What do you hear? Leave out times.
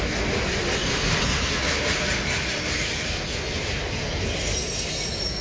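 CSX freight train of autorack cars rolling past close by: steady noise of steel wheels on the rails.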